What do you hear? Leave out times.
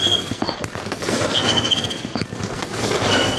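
25-shot consumer fireworks cake firing whistling tourbillions in quick succession. Many short high whistles dip and settle into a steady note, over a continuous run of bangs from the bursting breaks.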